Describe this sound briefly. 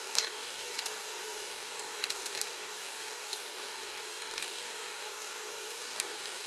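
Small screwdriver backing screws out of a metal laptop hard-drive carrier: a scattering of faint, irregular clicks and light metal ticks over a steady faint hum.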